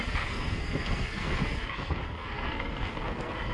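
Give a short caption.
Santa Cruz Megatower enduro mountain bike descending a rough trail fast: tyres running over dirt and stones, and the bike rattling with a steady stream of small knocks. Wind rushes continuously over the action-camera microphone.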